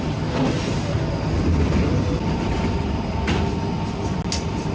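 Steady low rumble inside a vehicle, with three sharp knocks or clicks and a faint steady tone that comes in about halfway.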